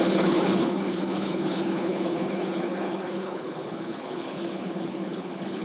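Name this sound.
jet airliner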